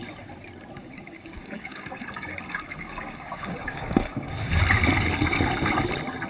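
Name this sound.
scuba bubbles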